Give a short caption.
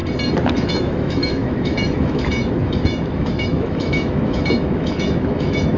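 Warning bell of a bascule bridge's road traffic gate clanking in a rapid, even rhythm, signalling that road traffic is being stopped before the bridge opens, over a steady background rumble.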